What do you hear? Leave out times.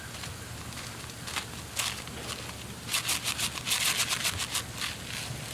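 Pork belly and vegetables sizzling on a griddle over a campfire.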